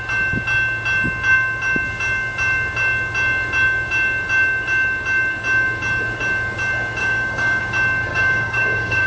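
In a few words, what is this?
crossing bell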